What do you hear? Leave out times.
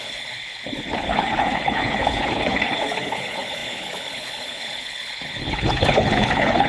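Scuba diver breathing through a regulator underwater.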